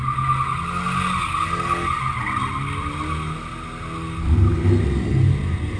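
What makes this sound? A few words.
car engine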